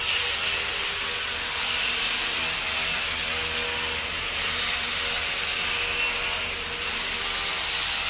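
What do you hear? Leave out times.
Electric motors and high-speed flywheel rotor of a homemade gyroscopically balanced two-wheeled robot vehicle whining steadily as it drives, a shrill hiss over several steady tones that drift slightly in pitch.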